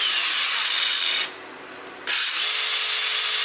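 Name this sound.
angle grinder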